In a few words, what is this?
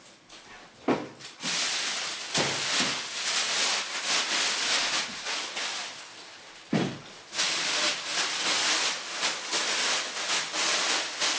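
wrapping material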